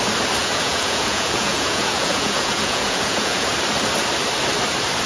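Steady rain: an even, unbroken hiss of many drops, with no single drops or thunder standing out.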